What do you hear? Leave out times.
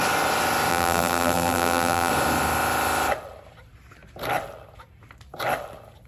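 Kränzle TST electric pressure washer running steadily with a whine as it sprays water.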